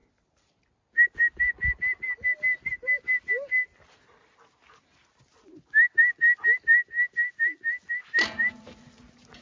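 Alpaca alarm calls: two runs of shrill, rapidly repeated notes, about six a second, each lasting around three seconds. Near the end of the second run comes a sharp knock with a low ringing hum after it, and another knock a couple of seconds later.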